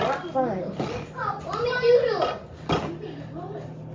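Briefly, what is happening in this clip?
Children's voices talking and squealing over a steady low hum.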